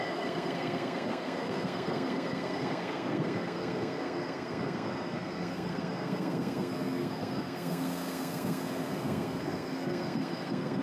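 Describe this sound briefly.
Subway train of São Paulo Metro Line 2 standing at the platform, its equipment running with a steady hum over the loud station din.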